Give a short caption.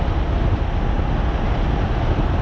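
A 3,000-watt electric bike riding at speed: steady wind rumble on the microphone with a thin, high motor whine that drifts slightly in pitch and fades in and out.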